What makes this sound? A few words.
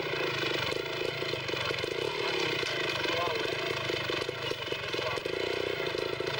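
motorcycle engine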